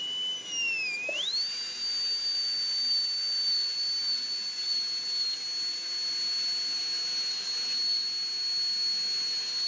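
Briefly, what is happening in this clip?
High-speed air-turbine dental handpiece (airotor) with a 330 bur, whining as it drills depth cuts into the pits of a molar.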